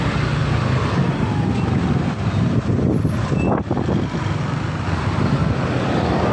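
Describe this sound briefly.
A siren in yelp mode.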